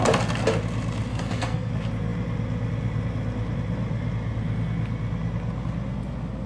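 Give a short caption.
Tracked excavator's diesel engine running steadily under load.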